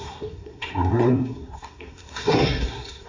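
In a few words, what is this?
voice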